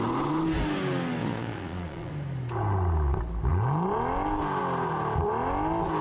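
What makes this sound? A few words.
car exhaust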